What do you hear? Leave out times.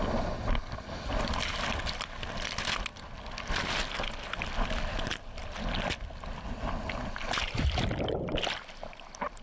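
Sea water splashing and rushing close around a bodyboard and rider.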